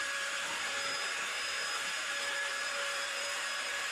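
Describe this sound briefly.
Eufy HomeVac H11 cordless handheld vacuum running steadily: an even motor whine over a rush of air.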